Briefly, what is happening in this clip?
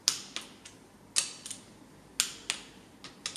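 Ratchet-head torque wrench clicking as it tightens camshaft-area bolts on a Subaru cylinder head. The sound comes in short runs of quick ratchet clicks, stroke after stroke.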